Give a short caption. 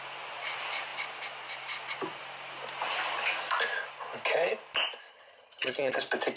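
Red Artline permanent marker scratching and rubbing over the fibres of a fly held in a tying vise, close to the microphone, with many small clicks of handling.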